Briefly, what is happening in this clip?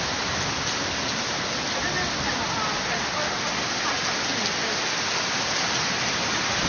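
Steady heavy rain falling in a rainstorm.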